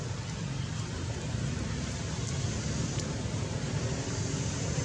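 Steady low rumble with an even hiss over it, unchanging throughout, with no distinct calls or events.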